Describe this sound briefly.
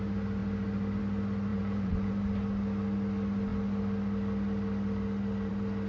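Vintage Xpelair Taurus T8 electric desk fan running steadily while oscillating: an even motor hum with the rush of its blades.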